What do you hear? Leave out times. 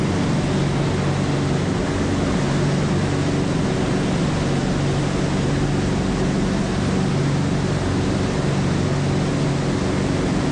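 Sea Ray 400 Sundancer's twin engines running steadily at cruising speed, with the rush of churning wake water.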